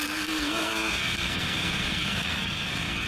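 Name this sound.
dirt bike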